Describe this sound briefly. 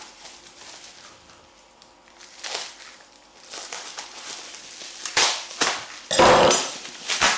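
A padded mailer envelope being torn open and a plastic-wrapped CD handled: irregular tearing, rustling and crinkling with sharp crackles.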